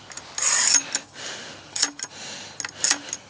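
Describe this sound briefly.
Telescoping aluminium tent support pole being pulled out.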